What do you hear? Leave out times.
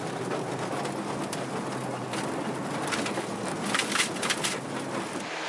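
Mitsubishi Lancer Evolution VI rally car's turbocharged four-cylinder engine driven hard on gravel. It is first heard from inside the cabin with sharp clicks of stones hitting the car.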